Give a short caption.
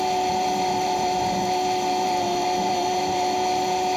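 CFMoto UForce 600 side-by-side's engine and drivetrain running at a steady cruise with a high whine.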